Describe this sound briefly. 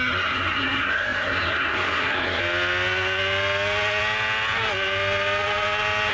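Carburetted 600cc four-cylinder sport bike engine racing at high revs under the onboard camera, with wind rush.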